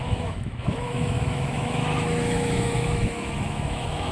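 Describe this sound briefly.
HJ808 toy RC speedboat's electric motor whining at a steady high pitch as the boat runs across the river.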